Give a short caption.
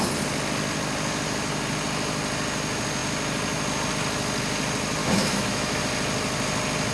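Iveco 7.5-tonne tipper's diesel engine idling steadily while the hydraulic tipping body is raised and lowered.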